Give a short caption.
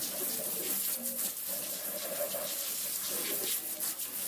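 Water running from a kitchen tap into the sink while dishes are washed by hand, with a few short knocks.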